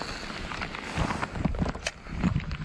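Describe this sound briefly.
Steady rain falling on the lake and the kayak, with scattered sharp ticks of single drops and wind rumbling on the microphone.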